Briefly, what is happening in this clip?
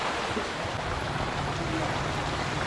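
Heavy rain falling steadily, a dense even hiss.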